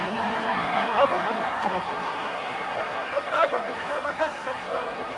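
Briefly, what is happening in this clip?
Stadium time-up hooter.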